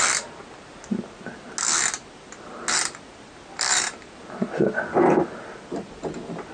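Small ratchet wrench clicking in four short strokes about a second apart, then softer clicks, as a jet is tightened into a Keihin carburettor.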